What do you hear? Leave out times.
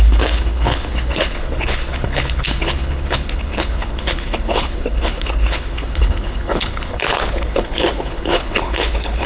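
Close-miked eating: crisp crunching bites and chewing of raw vegetables, with a few crunches much louder than the rest, over a steady low hum.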